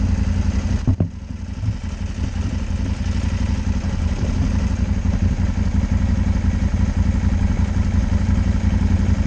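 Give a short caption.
Off-road motorcycle engine idling steadily while the bike stands still.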